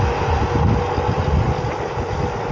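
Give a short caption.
Riding noise on a Onewheel GT electric board: wind rushing over the helmet-mounted microphone with a steady hum underneath.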